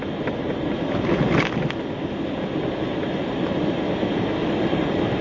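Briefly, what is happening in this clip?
Car driving slowly over a snow-covered road, heard from inside the cabin: a steady rumble of tyres and engine, with a few brief knocks.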